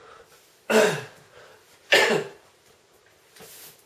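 A man coughs twice, about a second apart.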